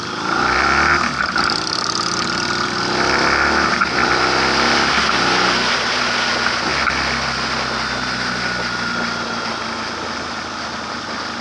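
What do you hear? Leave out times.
An engine running, its pitch slowly rising and falling.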